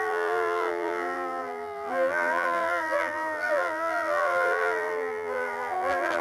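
Wolves howling: several long, drawn-out howls at different pitches overlapping, one held steady while another slides down in pitch, with a wavering, yipping stretch in the middle.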